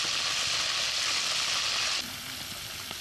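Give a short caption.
Chicken pieces frying in hot oil in a steel wok, a steady sizzle, with occasional sharp clicks of a metal ladle against the wok as they are turned.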